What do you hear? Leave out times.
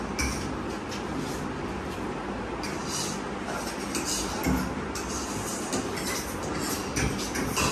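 Cutlery clinking and scraping against plates as several people eat noodles, in scattered short clicks.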